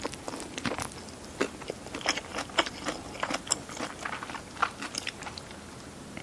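Someone biting and chewing a crisp pan-fried rice paper roll: a quick run of irregular crunches and crackles that stops about five and a half seconds in.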